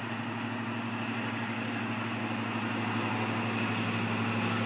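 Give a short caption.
Class 55 Deltic locomotive D9009 hauling a passenger train, its twin Napier Deltic two-stroke diesel engines working with a steady low engine note and getting steadily louder as it approaches.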